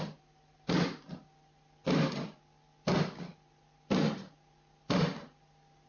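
A ball bounced on a wooden sports-hall floor and passed back and forth, about once a second: each bounce a sharp thud with a short echo, followed by a softer knock.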